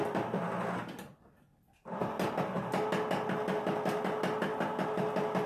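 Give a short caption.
Electric can opener running, its motor humming with rapid even ticking as it turns a can and cuts the lid.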